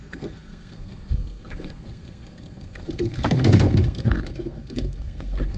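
Irregular knocks and clatter of handled fishing rods and gear against a small boat's hull, with a louder heavy bump and rustle about three seconds in as the angler lunges to grab a rod that a bite is pulling.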